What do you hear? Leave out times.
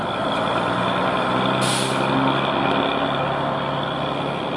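Vintage buses' engines running as they pull away, the pitch rising as one accelerates.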